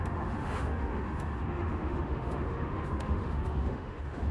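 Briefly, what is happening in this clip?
Street ambience beside a busy road: steady passing car traffic mixed with people talking nearby.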